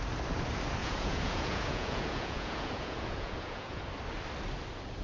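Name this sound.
ocean surf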